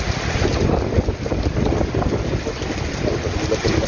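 Heavy rain falling on a wet paved yard, under a continuous low rumble.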